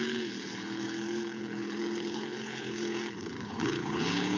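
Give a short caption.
Mud bog truck engine running hard at high revs.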